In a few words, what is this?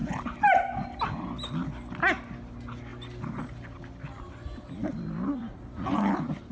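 dog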